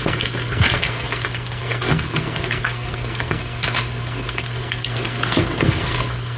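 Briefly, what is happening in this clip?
Egg rolls shallow-frying in hot oil in a pan: a low sizzle with scattered sharp pops and crackles of spattering grease.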